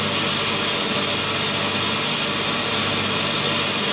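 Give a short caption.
Sandblaster nozzle firing purpose-made blasting grit against York stone: a steady hiss of air and grit with a steady hum underneath, deep-cutting the stone through a stencil.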